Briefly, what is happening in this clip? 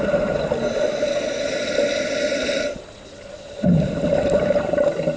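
Scuba diver breathing through a regulator underwater.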